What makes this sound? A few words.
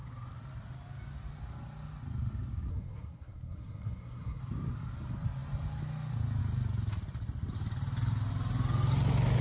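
ATV engine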